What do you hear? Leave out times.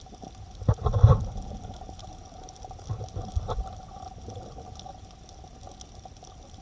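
Underwater sound picked up through a camera's dive case: a steady hiss with faint steady tones. Over it come a few muffled thumps and sloshes of water against the housing.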